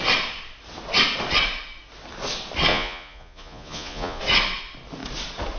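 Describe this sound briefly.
Karate gi snapping with fast strikes and blocks during a kata, together with sharp forceful exhales through the nose.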